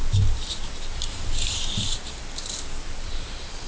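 Light handling noises on a paper-covered table: a few soft taps and clicks, with a short rustling scrape about one and a half seconds in.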